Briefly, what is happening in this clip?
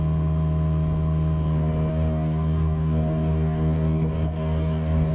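Yamaha 5 outboard motor running at full throttle with a steady drone.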